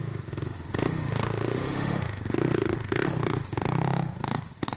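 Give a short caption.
Trail dirt bike engine revving hard on a hill climb, its pitch rising and falling.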